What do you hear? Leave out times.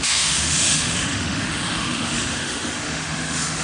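The cars of an intermodal freight train rolling past at close range: a steady rumble of steel wheels on rail.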